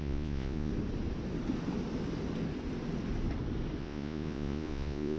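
Steady rush of floodwater pouring through a dam's open gates, with wind buffeting the microphone.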